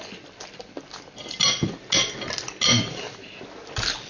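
Tableware knocking and clinking during a meal: three sharp knocks close together about one and a half seconds in, and a lighter one near the end.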